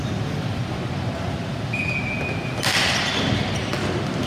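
Ball hockey sticks and ball at a faceoff: one sharp smack about three seconds in, with a rattling tail of about a second, in a reverberant hall. A short high squeak comes just before it.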